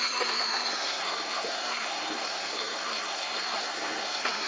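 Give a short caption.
Insects chirring steadily at a high pitch.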